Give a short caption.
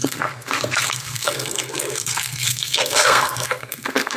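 Close-up crunching of crispy Korean fried chicken being bitten and chewed, the batter crackling in many quick, sharp snaps.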